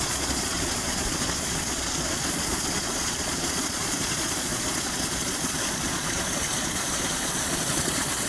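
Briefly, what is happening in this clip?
Creek water rushing steadily over a small waterfall, an even, unbroken hiss and splash.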